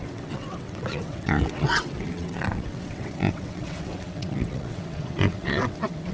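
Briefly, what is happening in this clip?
A herd of wild boars grunting in many short calls.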